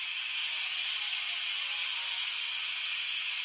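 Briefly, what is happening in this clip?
Air hissing steadily as it rushes through a valve into a vacuum chamber, bringing the chamber back up toward atmospheric pressure.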